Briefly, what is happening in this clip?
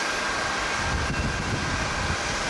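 Jet engines of Japan Airlines Airbus A350 airliners running on the runway: a continuous rumble with a thin steady high whine over it. Strong gusty wind buffets the microphone in uneven low surges.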